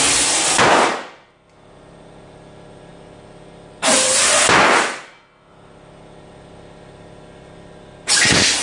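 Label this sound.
balloon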